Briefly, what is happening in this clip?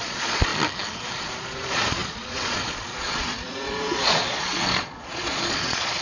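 Small electric grass trimmer running, its spinning cutting head whirring and swishing as it cuts grass along a concrete curb edge. The sound runs steadily, dipping briefly a few times as the head moves.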